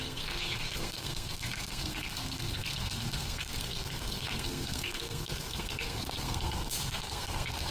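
Garlic, ginger and scallion frying in hot oil in a large iron wok: a continuous crackling sizzle full of sharp spitting pops, with a few louder pops late on.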